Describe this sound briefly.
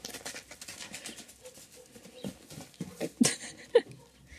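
Simmental calves running and frolicking over snow and trampled hay: irregular soft hoof thuds and patter.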